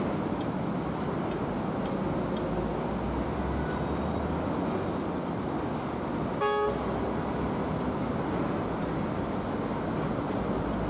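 Steady distant rush of rail and road traffic. About two-thirds of the way through, a horn gives one short toot.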